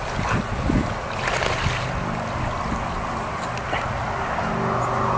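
Water splashing and lapping as a yellow Labrador retriever swims along close to the bank, with a few brief knocks in the first couple of seconds and a faint steady hum underneath.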